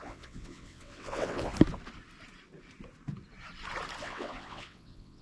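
Water splashing twice beside a small aluminum fishing boat, with a sharp knock during the first splash.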